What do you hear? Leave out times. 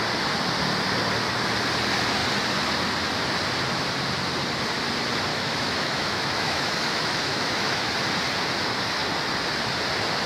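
Saptakoshi river in flood rushing through the Koshi Barrage: a steady, unbroken rush of churning, turbulent floodwater.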